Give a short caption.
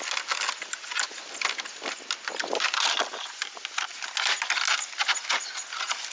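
Vinyl siding panel being handled and pressed into place, making about four short bursts of rapid clicking, with lighter scattered clicks and rustling in between.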